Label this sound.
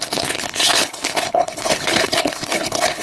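booster pack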